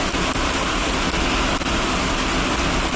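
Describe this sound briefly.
Wood campfire crackling in a fire stand: scattered sharp pops and snaps at irregular intervals over a steady soft hiss.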